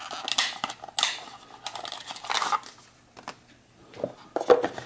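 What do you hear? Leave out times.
Hands unpacking a small cardboard box.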